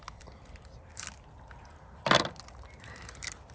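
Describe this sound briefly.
Campfire crackling, a steady scatter of small snaps and pops.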